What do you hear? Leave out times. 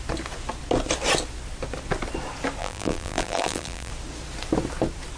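Plastic shrink wrap on trading card boxes crinkling and tearing as it is handled and pulled open, in irregular crackles.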